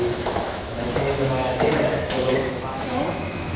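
Indistinct voices talking, with footsteps and a few sharp clicks and knocks on a hard floor.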